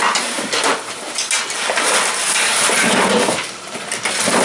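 Metal tabletop of a Uniflame bonfire table slid into its fabric carrying case: fabric rustling and scraping with several light metal knocks and clinks.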